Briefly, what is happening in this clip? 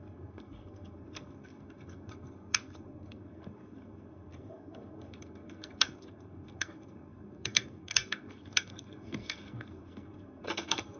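Irregular light clicks and taps of small plastic parts being handled: the DJI Mini 4 Pro drone's shell and top cover being fitted back together, over a faint steady low hum.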